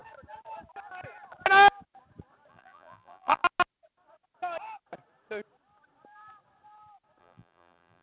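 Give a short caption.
People shouting on the sideline over a low murmur of voices.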